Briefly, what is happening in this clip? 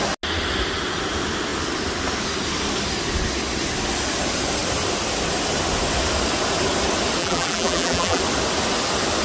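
Steady rush of a waterfall pouring into its plunge pool, an even roar of water with no pitch.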